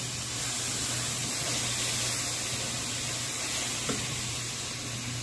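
Chopped mango and sugar sizzling in a hot non-stick frying pan: a steady, even hiss that cuts off suddenly near the end.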